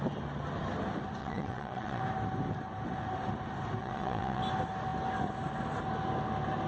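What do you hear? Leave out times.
A vehicle ferry's engine running steadily as the ferry comes alongside the landing.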